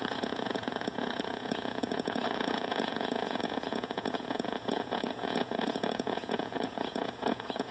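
Ultrasonic leak detector's output played through a speaker: a ragged, fluttering hiss of R-410A escaping from a gap left in the solder at the bottom of a joint, with rapid irregular ticking over it that comes from interference from a phone.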